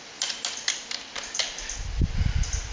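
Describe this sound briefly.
Typing on a computer keyboard: short runs of key clicks with pauses between them, along with a few dull low thumps.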